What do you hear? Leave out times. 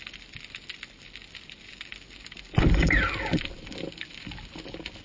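Underwater ambience heard through a camera housing: a faint, dense crackle of tiny clicks.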